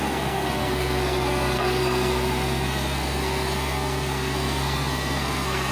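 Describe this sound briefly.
Volvo double-drum asphalt roller's diesel engine running steadily as it works over fresh asphalt.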